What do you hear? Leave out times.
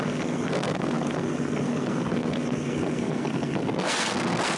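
Motorboat engine running steadily at speed.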